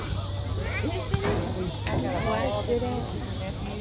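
Several people talking indistinctly, their voices overlapping, over a steady low hum, with one short sharp knock about a third of the way in.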